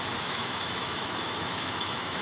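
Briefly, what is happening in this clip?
Jaw crusher and belt conveyors of a stone-crushing plant running together: a steady, loud mechanical din.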